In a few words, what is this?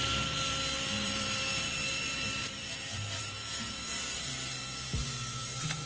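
power saw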